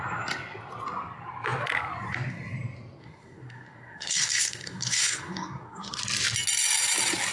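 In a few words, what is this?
pouring oats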